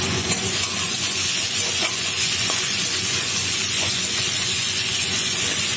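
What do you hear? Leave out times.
Potato wedges frying in hot oil in a metal kadai, sizzling steadily, with a metal spatula scraping and turning them around the pan at times.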